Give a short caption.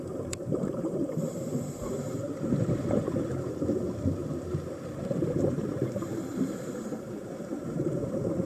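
Scuba breathing heard underwater.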